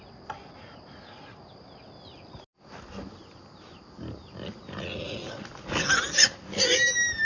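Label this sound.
pig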